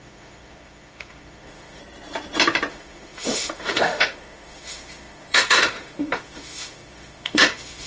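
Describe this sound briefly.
Mini tire changer's steel bar clanking and scraping against a small mower wheel's steel rim and the changer's post as the tire bead is levered over the rim: a string of irregular metallic clinks and clanks.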